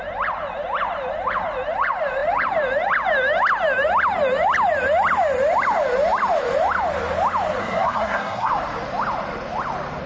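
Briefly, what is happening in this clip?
Emergency vehicle sirens.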